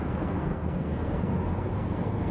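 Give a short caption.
Steady road, wind and engine noise heard from inside an open convertible cruising at highway speed.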